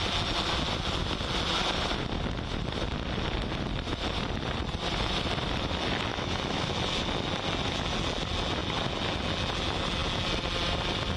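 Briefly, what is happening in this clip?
Yuneec Typhoon H hexacopter's electric motors and propellers running steadily in flight, with wind noise on its onboard microphone.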